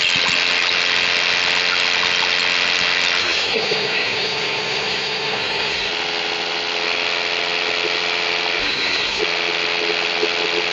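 Paramotor engine and propeller running steadily in flight, a constant motor note under a rushing hiss of air. The hiss eases a little about three seconds in.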